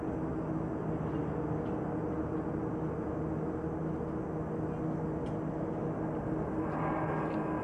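Steady low drone of distant heavy engines working in an open-cut mine pit, with a held hum underneath. It grows slightly brighter and louder near the end.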